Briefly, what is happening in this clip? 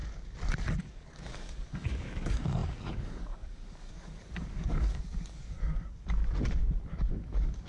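Someone running through ferns and undergrowth with the camera: irregular rustling and brushing of vegetation and footfalls, over a heavy low rumble of wind and handling noise on the microphone.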